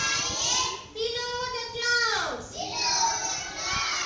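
A young girl singing an action rhyme in English: long, high-pitched sung phrases that slide up and down in pitch.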